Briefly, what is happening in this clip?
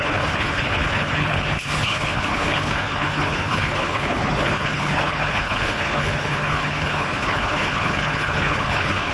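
Loud, steady industrial machinery noise.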